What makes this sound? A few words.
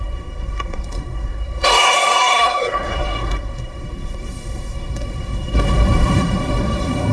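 freight train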